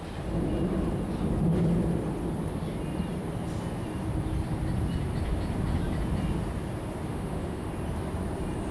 Bitan Rd., Xindian Dist., New Taipei City - Thunder sound
The other side came the sound of construction, Thunder sound, birds
Zoom H2n MS+ XY
New Taipei City, Taiwan, 28 July 2015, ~15:00